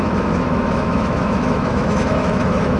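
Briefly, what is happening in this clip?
MÁV class 448 (M44) diesel-electric shunting locomotive running while it moves a rake of passenger coaches slowly through the station.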